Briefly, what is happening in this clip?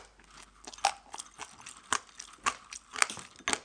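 Close-miked crunching and chewing of thin crispy fried strands.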